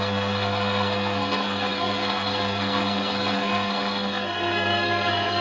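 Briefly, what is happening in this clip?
Milling machine running, its face mill cutting across a gunmetal (bronze alloy) block.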